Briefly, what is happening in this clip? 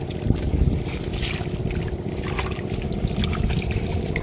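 Shallow muddy water sloshing and trickling, with scattered small splashes, as hands work through it picking fish from a net, over a steady low hum.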